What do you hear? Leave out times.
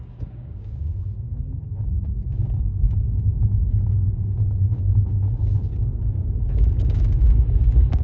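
Car driving on city streets, heard from inside the cabin.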